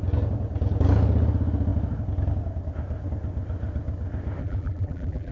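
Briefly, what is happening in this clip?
Harley-Davidson Dyna Super Glide Custom's V-twin engine running steadily at low revs.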